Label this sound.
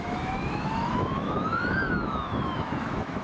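ambulance siren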